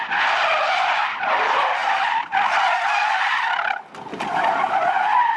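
Car tyres screeching as a sedan drifts sideways, a run of long squeals of about a second each with brief breaks between them and a short drop-out about four seconds in.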